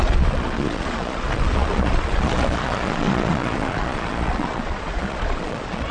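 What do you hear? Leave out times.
Sea waves washing onto the shore.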